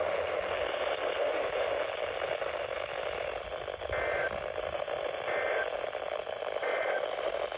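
Midland weather radio's speaker hissing with steady static, with three short beeps about a second and a half apart in the second half.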